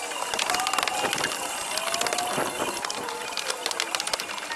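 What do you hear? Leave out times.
Scattered sharp knocks and clicks from hammer work on a wooden shed frame, some coming in quick clusters.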